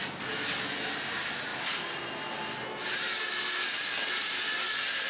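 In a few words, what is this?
robot motor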